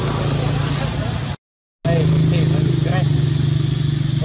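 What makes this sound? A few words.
rumble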